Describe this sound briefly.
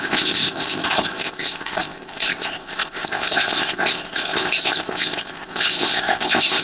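Kitchen tap running into a metal frying pan in a sink, the water splashing as lettuce leaves are rinsed.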